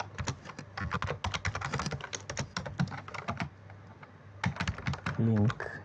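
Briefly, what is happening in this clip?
Typing on a computer keyboard: quick, irregular runs of keystrokes.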